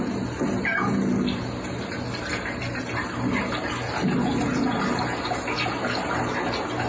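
Wildlife-documentary soundtrack playing through a television speaker between lines of narration: a soft steady hiss with faint rustles, and a short falling tone about a second in.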